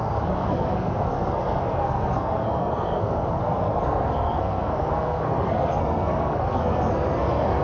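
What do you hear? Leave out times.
Steady outdoor background noise, a continuous rumble without breaks.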